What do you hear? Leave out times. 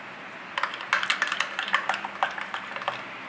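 Metal spoon clinking and scraping against a small glass bowl while stirring a thick sauce: a few clicks.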